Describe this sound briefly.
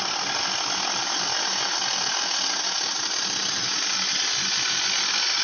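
Oxy-fuel cutting torch on a CNC flame-cutting machine hissing steadily as its oxygen jet burns through 20 mm mild steel plate, with a low engine-like hum underneath.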